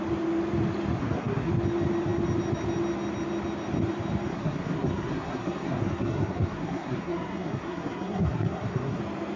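Trenitalia BTR 813 (Stadler FLIRT) multiple unit standing at the platform, its onboard equipment humming steadily, with irregular low thumps through the hum.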